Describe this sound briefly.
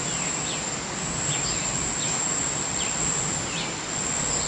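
Outdoor nature ambience.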